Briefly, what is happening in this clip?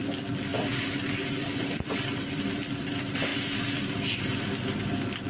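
Spatula scraping and tossing rice in a hot wok during stir-frying, a dense sizzle full of small clicks and knocks.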